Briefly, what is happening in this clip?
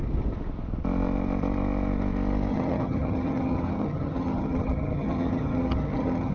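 2020 Kawasaki KX250F's fuel-injected four-stroke single-cylinder engine running under throttle as the bike is ridden.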